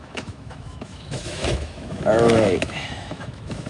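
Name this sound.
handling noise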